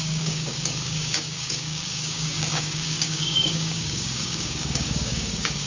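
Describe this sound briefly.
Diced potatoes sizzling in hot oil in a wok, with a metal spatula scraping and tapping against the pan as they are stirred. A steady hiss, broken by many short clicks.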